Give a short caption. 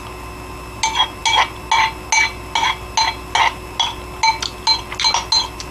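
Metal spoon clinking and scraping against a ceramic bowl of ramen, in quick runs of light ringing taps with pauses between.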